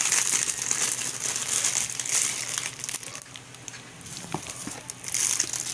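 Clear plastic wrapping crinkling as hands unwrap a tablet's charging cable and adapter. The rustling is busy at first, eases off about three and a half seconds in, and picks up again near the end.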